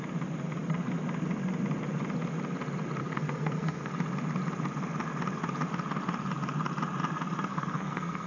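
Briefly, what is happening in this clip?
OO gauge model railway stock running on the track.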